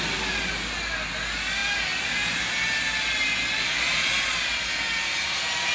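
Corded electric detailing tool's motor whining steadily at high pitch, the tone wavering slightly up and down as it works over the motorcycle's bodywork.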